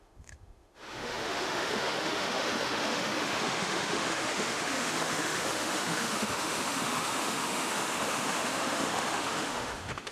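Small mountain stream pouring over and under fallen logs: a loud, steady rush of water that starts suddenly about half a second in and fades near the end.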